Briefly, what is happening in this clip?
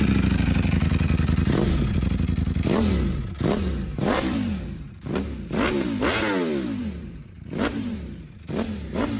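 Ducati Panigale V4's V4 engine being revved hard in quick throttle blips, with sharp pops between the revs.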